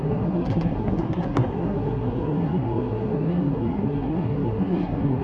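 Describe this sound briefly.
Steady running noise of an HGV's diesel engine and cab as the lorry moves slowly forward, heard from inside the cab, with a few faint clicks.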